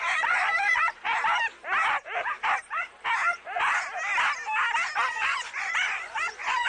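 Sled dogs barking and yipping, many voices overlapping in a rapid, unbroken chorus of short high yelps.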